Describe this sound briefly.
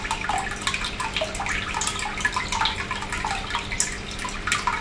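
Water trickling and dripping continuously in small irregular plinks, over a faint steady electrical hum.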